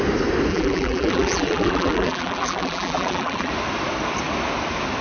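Steady rushing of a shallow river's flowing current, changing in tone about one and a half seconds in. A few faint, short high chirps sound over it.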